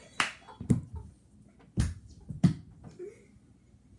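Four sharp thumps, in two pairs about half a second apart, with about a second between the pairs.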